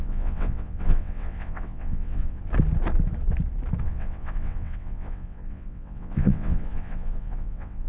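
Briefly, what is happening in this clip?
Trek Roscoe 6 hardtail mountain bike riding down a dirt and rock trail: tyres crunching over the ground with frequent rattles and knocks from the bike.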